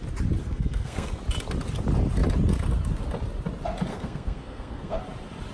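Electric three-wheeled scooter pulling away on a paved road: a low rumble with scattered knocks and rattles, loudest about two to three seconds in, then fading as it moves off.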